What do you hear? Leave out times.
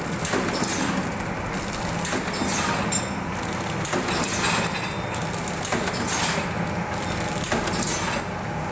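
Vertical form-fill-seal pouch packing machine running.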